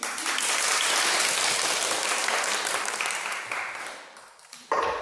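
Audience applauding, the clapping swelling at once and dying away after about four seconds. Near the end a single ringing note sounds.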